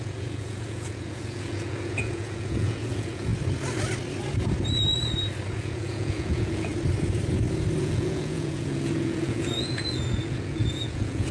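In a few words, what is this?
rumble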